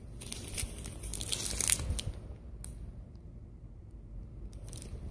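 Plastic snack wrappers crinkling and rustling as packages are handled and lifted out of a cardboard box. The rustling is busiest in the first two seconds, followed by a few sharp crackles.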